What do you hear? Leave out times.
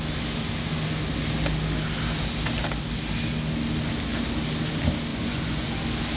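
Steady workshop background noise with a low hum, broken by scattered sharp clicks and snaps from plastic wiring connectors and hoses being handled at a fuel tank's pump module.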